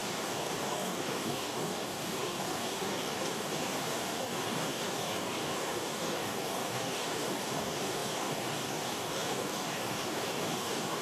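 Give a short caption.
The Rhine Falls, a wide waterfall on the Rhine, rushing steadily: an even, unbroken wash of falling and churning white water.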